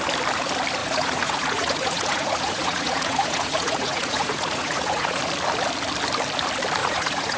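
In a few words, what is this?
water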